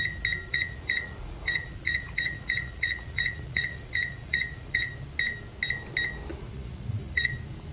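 Avery Weigh-Tronix 640 scale indicator's keypad beeper giving a short, high beep with each button press as the configuration digits are stepped through: about twenty quick beeps, roughly three a second, then a pause and one more beep near the end.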